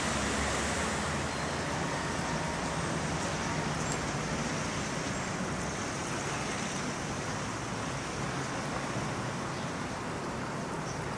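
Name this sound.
road traffic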